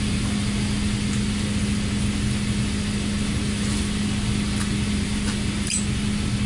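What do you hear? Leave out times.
Small two-stroke engine of a multi-tool pole chainsaw running.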